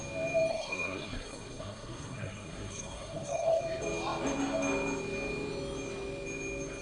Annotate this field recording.
soundmap d - social ambiences and topographic field recordings